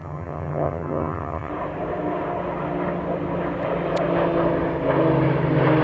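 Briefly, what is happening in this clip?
Two single-engine Pilatus turboprop aircraft, a PC-12 among them, flying past together.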